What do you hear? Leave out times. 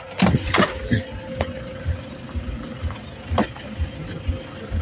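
Clicks and knocks of a pickup truck's door and handle as someone climbs out of the cab.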